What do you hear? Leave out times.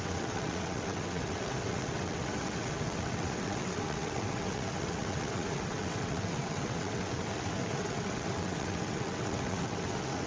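Władimirec T-25 tractor's two-cylinder air-cooled diesel running steadily under load as it pulls a trailed Bizon Z020 combine harvesting wheat. The combine's PTO-driven reel, cutter bar and threshing drum run with it, giving one loud, constant machine din with a steady hum through it.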